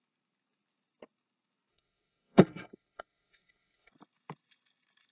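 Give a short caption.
Breaded catfish fillet frying in a pan.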